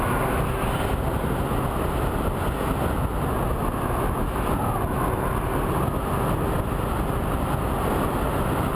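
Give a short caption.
Onboard sound of a Multiplex Easy Star RC plane in flight: the electric motor and pusher propeller whine under heavy wind rush, the whine's pitch rising and falling.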